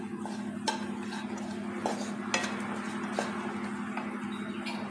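Wooden spatula stirring and tossing vegetable strips in a nonstick wok, with short scrapes and knocks against the pan and a faint sizzle. A steady low hum runs underneath.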